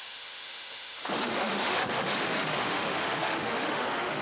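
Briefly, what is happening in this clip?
Heavy rain pouring steadily.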